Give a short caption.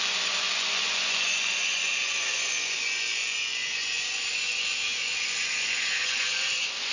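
Angle grinder with a thin cut-off disc cutting through a steel tube: a continuous harsh, high-pitched grinding.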